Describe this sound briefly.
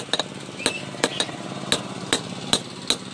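Blacksmith's hand hammer striking hot bearing steel on a steel post anvil, shaping a knife blade.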